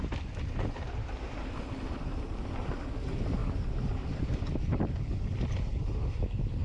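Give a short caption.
Wind buffeting the microphone of a camera on a descending mountain biker, over the rumble of knobby tyres on a dirt and gravel trail. Short clicks and knocks run throughout as the bike rattles over bumps.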